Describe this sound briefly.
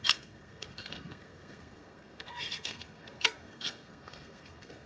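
Small camp items being handled on a tabletop: a scatter of sharp clicks and clinks.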